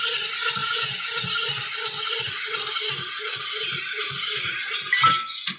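Clockwork of a wind-up Android figurine walking: a steady whir with a regular tick about three times a second, stopping about five and a half seconds in.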